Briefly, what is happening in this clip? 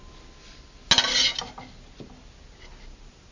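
A few light knocks and clinks on a stainless steel mixing bowl.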